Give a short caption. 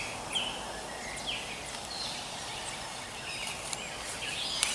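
Outdoor ambience: scattered short bird chirps over a steady low background noise.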